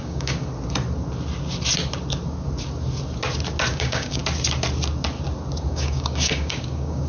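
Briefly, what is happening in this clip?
Tarot cards being shuffled and dealt onto a tabletop: a quiet run of irregular short sharp snaps and slaps of card against card and card on the table.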